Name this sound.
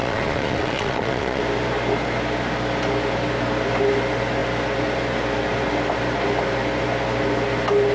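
radio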